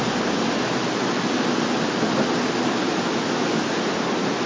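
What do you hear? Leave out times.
A waterfall rushing, a steady roar of white water that slowly grows louder as it is approached.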